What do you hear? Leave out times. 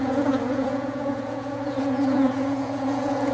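Honeybees buzzing as they forage on open pitaya (dragon fruit) flowers.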